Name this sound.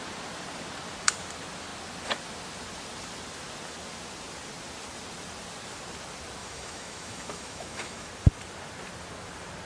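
ambient noise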